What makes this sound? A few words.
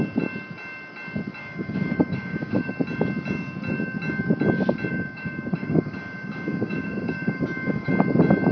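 crossing bell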